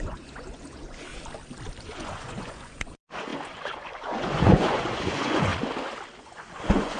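Water sloshing against a small boat, with irregular knocks and splashes and wind buffeting the microphone. The sound cuts out completely for a moment about three seconds in.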